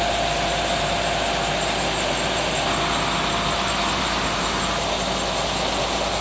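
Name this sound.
crane truck engine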